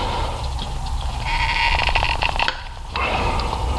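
Creaking rasp of stiff hoses and plastic fittings being pried and worked loose by hand on an engine's intake manifold, lasting about a second near the middle and ending in a sharp click.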